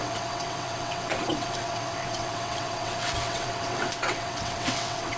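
A few faint small clicks and taps as a small power connector is worked into a PCI Express video card, a couple near one and a half seconds in and several more around three and a half to four and a half seconds in, over a steady background hum.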